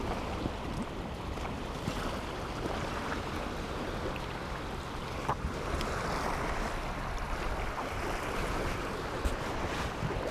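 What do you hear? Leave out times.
Sea surf washing against a rock jetty, a steady loud rushing noise, with wind rumbling on the microphone.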